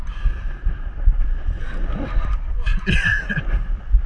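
Wind buffeting the microphone and water slapping and splashing against a small boat's hull on a choppy sea, an uneven low rumble throughout.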